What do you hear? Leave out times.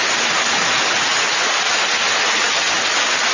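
Steady rain falling on dense foliage, an even hiss throughout.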